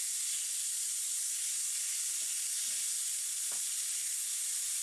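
Grated coconut frying in hot oil with urad dal and curry leaves in a pan: a steady sizzle as a wooden spoon stirs it, with a few light taps of the spoon.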